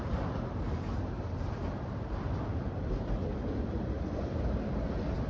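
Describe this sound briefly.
Freight train cars rolling past: a steady noise of steel wheels running on the rails.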